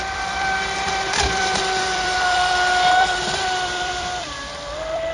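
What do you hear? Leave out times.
Electric RC speedboat on a 6S battery running flat out.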